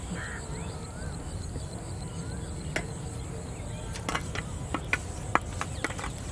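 Steady high-pitched insect chorus, typical of crickets in a rice paddy. About two and a half seconds in comes a sharp click, then a quick run of clicks and taps through the second half.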